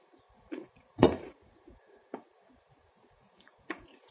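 Close-up eating sounds with a fork: a sharp, loud click about a second in, then a few fainter clicks and mouth noises while cucumber slices are chewed.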